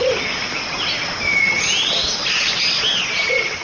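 Wild birds calling: clear whistled notes that arch up and then down in pitch, and two faint low hoots, one early and one near the end, over a steady high insect drone.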